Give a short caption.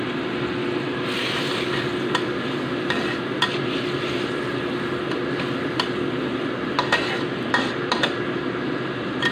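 Metal spatula stirring and scraping a simmering chili-tomato sauce in a wok, over a steady sizzle and low hum.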